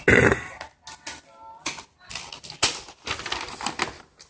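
Shiny gift wrapping paper being torn open and crumpled by hand, in irregular crackling bursts.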